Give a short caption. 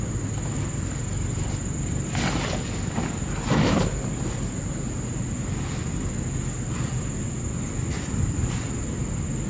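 Insects droning: one steady high-pitched note throughout, with the faint clicks and rustle of handling camp gear.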